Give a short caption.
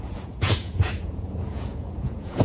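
A few sharp slaps and taps from a climber's hands and shoes readying on the sandstone start holds: two quick pairs.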